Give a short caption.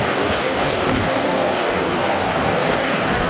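Eurocopter AS350 Écureuil single-engine turbine helicopter.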